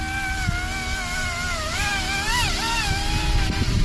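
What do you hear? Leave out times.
YUXIANG F09-S RC helicopter's electric motor and rotors whining, the pitch wavering up and down as the throttle is worked, over a low rumble of wind on the microphone.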